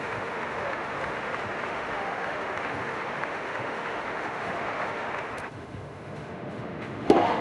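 Tennis stadium crowd applauding, a steady dense clapping that drops away suddenly about five and a half seconds in, followed by a sharp knock near the end.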